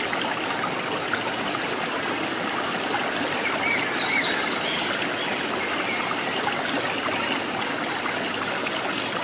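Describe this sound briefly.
Steady rush of running water, like a stream, with a few short, high chirps now and then.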